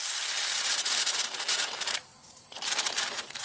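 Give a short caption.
Homemade PVC pump-pressure spray bottle spraying a fine mist of water through its brass nozzle, a steady hiss.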